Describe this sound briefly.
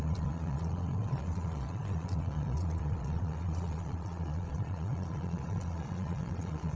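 Car interior noise while driving: a steady low rumble of engine and tyres on the road, heard from inside the cabin.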